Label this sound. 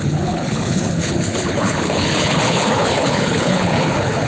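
sea waves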